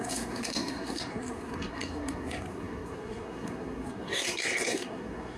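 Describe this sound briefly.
Close-miked eating sounds of roasted beef bone marrow: light clicks and chewing.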